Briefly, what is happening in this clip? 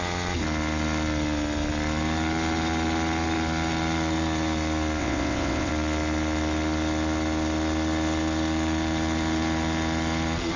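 Racing sportbike engine running at high revs at race pace. Its pitch rises and falls through the corners.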